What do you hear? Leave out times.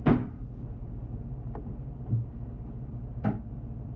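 Steady electrical hum of a stopped electric train heard inside the driver's cab.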